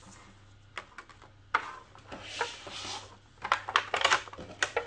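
Hands handling a plastic packaging tray and a paper instruction leaflet: scattered light clicks and taps, a short rustle in the middle, and a busier run of clicks and rustles in the last second and a half.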